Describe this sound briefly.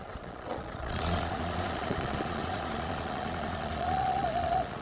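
Diesel tractor engine running steadily at low speed.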